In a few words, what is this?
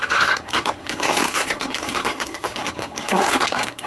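food packaging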